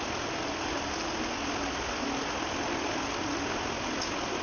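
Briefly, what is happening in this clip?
Shallow stream water flowing steadily.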